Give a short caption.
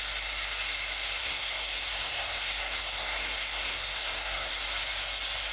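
Tomato ketchup sizzling loudly and steadily in hot oil in a wok of fried egg balls, the hiss starting sharply as the sauce hits the pan.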